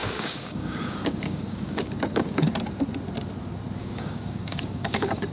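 Handling noises: a brief rustle, then scattered light clicks and knocks of things being moved about, the loudest a little under two and a half seconds in.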